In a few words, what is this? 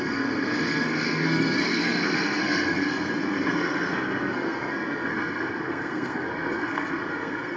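vehicle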